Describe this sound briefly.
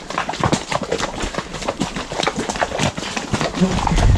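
Horses' hooves walking through puddles and mud on a flooded track, an irregular run of splashing steps.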